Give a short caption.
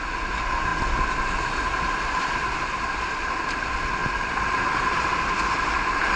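Whitewater rapids rushing around an inflatable raft.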